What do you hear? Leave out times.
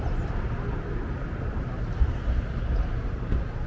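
Urban street ambience: a steady, noisy low rumble of traffic.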